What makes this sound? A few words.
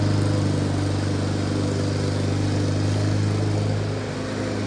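machine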